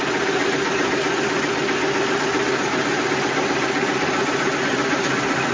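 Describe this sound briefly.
Four-line 1/6-fold napkin tissue folding machine running at a steady pace: a continuous, even mechanical hum.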